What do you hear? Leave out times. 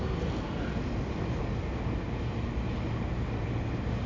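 Tobu 50090 series electric train pulling away from the platform.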